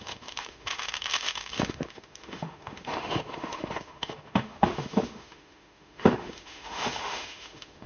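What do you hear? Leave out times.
Plastic packaging crinkling and rustling in irregular bursts, with small knocks and clicks, as a cardboard box is opened and a plastic bag of screws and wall plugs and a bubble-wrapped lamp are taken out.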